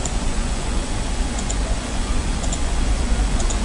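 Computer mouse button clicking faintly four times, each a quick press-and-release pair, over a low steady hiss.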